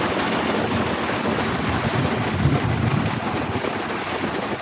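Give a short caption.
Rain falling on and around a motorhome, heard from inside as a steady hiss that eases slightly.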